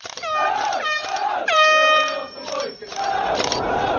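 Three air-horn blasts, each dipping in pitch as it starts and then holding, the third the longest, followed by a steady rushing noise.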